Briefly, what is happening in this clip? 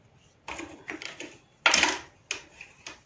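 Hair being combed: about a dozen short, dry strokes at an uneven pace.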